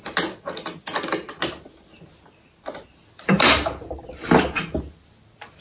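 Metal C-clamp being tightened onto a wooden stop block on a table saw's rip fence, with handling clicks and knocks of metal and wood. A run of light clicks comes first, then a few louder knocks about halfway through.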